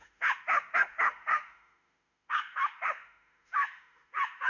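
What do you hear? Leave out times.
An East Siberian Laika barking at bay on a wild boar.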